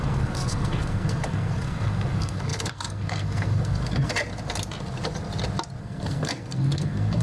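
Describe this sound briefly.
Steady rumble of road traffic from a busy street, with frequent small clicks and rattles of plastic printer parts being handled by hand.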